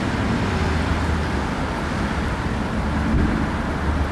Muhlenberg College Hillel, West Chew Street, Allentown, PA, USA - Muhlenberg College Campus Security Office (Outside)
Recorded right outside the Campus Security Office at Muhlenberg college.